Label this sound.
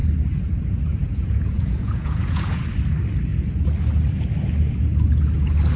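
waves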